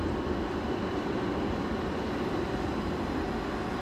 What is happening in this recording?
Soundscapes > Urban
Electric tram operating on metal rails. High-pitched rail friction and metallic wheel screech, combined with steady electric motor hum. Rhythmic clacking over rail joints, bell or warning tone faintly audible. Reflections of sound from surrounding buildings, creating a resonant urban atmosphere. Recorded on a city street with embedded tram tracks. Recorded on iPhone 15 in Tampere. Recorded on iPhone 15 outdoors at a tram stop on a busy urban street. Used for study project purposes.
tram, transportation, vehicle